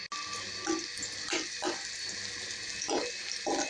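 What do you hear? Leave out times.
Cashews sizzling in hot ghee in a metal kadai, with a steel ladle scraping and clinking against the pan in irregular strokes as they are stirred and scooped.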